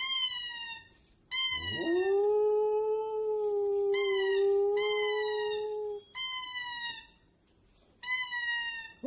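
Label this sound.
dog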